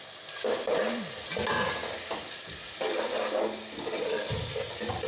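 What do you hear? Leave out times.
Minced meat frying with freshly added ground spices in a steel pot, stirred with a steel spoon.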